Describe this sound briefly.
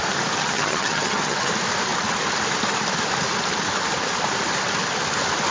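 Water of an icy, partly frozen river running steadily: a constant, even rush with no breaks or changes.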